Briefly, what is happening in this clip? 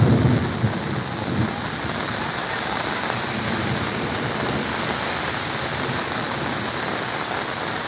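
Heavy rain pouring steadily onto a flooded street and pavement.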